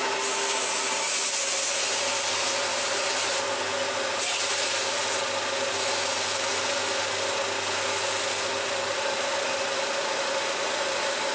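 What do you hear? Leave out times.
Car engine idling steadily during a cooling-system flush, with a constant hum.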